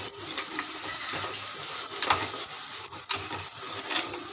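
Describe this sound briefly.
Steel spoon stirring thick masala in a clay pot (mann chatti), scraping and knocking against the pot with a few sharp clicks over a steady low background.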